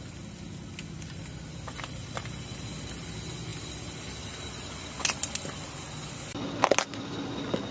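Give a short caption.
Hard plastic objects cracking and crunching under a slowly rolling car tyre.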